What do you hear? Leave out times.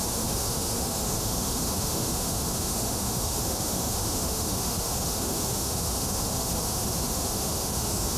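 Steady white noise for baby sleep: an even, unchanging hiss with no drops, clicks or breaks, a little weaker in the upper middle range.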